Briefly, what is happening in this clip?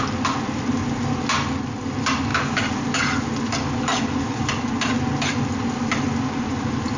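Butter sizzling in a wide metal pan as chopped onion fries in it.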